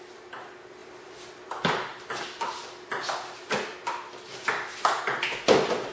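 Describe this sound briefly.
Table tennis rallies.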